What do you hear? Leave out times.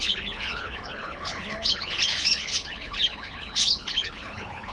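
A flock of budgerigars chattering: a continuous, dense mix of chirps, warbles and squawks from many birds at once.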